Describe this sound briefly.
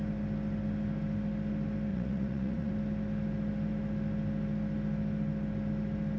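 Backhoe's diesel engine running at a steady speed, heard from inside the cab, with the boom held still. An even hum carries two steady tones that never change in pitch.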